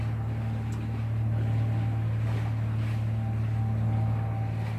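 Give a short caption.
A steady low droning hum that holds one pitch throughout, with a fainter higher tone above it.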